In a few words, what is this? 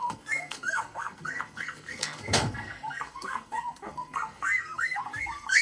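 puppy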